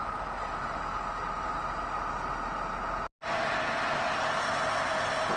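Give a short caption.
Sawmill machinery running steadily: a large band saw and its drive, with a high whine over the drone.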